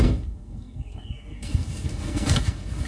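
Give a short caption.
A person shifting around in a car seat and handling a cardboard parcel: rustles and knocks.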